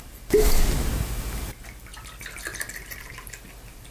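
A cork stopper is pulled from a glass gin bottle with a sudden hollow pop about half a second in, ringing briefly. Gin is then poured faintly into a stainless steel jigger.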